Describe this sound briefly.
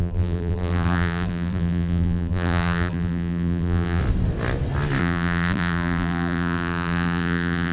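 Pit bike engine revving hard and dropping back again and again, shifting through the gears while being ridden around a dirt track.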